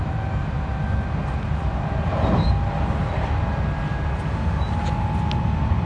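Commuter train running, heard from inside the passenger car: a steady low rumble with a faint steady tone above it.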